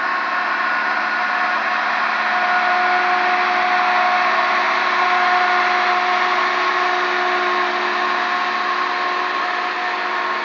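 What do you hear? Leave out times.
Rail track maintenance machine running along the rails.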